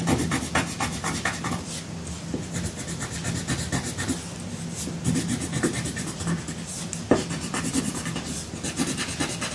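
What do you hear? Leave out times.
Colored pencil shading on paper: faint, rapid scratching strokes in short runs with brief pauses between them.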